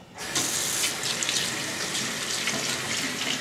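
Bathroom sink faucet turned on about half a second in, then tap water running steadily into the basin.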